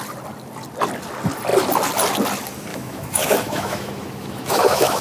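Hooked pike thrashing and splashing at the water's surface beside the boat hull, in several bursts, the loudest shortly before the end.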